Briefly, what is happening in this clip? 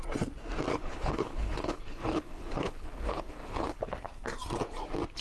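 A person crunching and chewing a mouthful of icy slush close to the microphone.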